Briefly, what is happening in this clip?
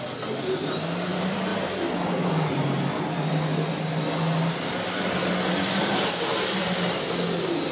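Small electric motors of analogue (non-digital) model railway locomotives running, a high wavering whine over a low hum from the trains on the track.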